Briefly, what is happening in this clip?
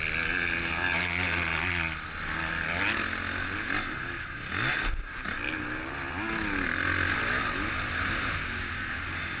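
Honda CRF450 single-cylinder four-stroke motocross engine at race pace, revs rising and falling as the rider works the throttle and gears, heard through a GoPro housing with rushing wind. A few sharp knocks cut through.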